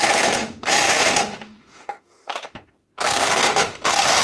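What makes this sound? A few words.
impact gun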